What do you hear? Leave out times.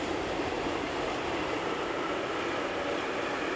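Diesel locomotives M61.001 and T678.0012 hauling a freight train past.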